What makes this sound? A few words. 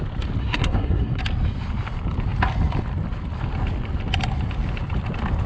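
wind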